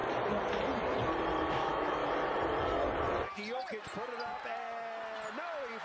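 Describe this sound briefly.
Basketball game broadcast audio.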